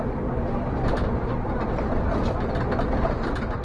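City replacement bus driving along a street, heard from the driver's cab: steady low engine and road rumble with scattered light clicks and rattles.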